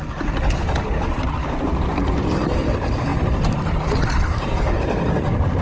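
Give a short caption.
Large fishing reel cranked by hand to bring up a hooked fish, its gears and ratcheting mechanism clicking, over a steady low rumble.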